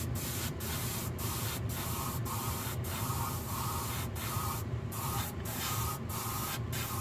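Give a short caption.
Small siphon-feed airbrush hissing steadily as it sprays paint.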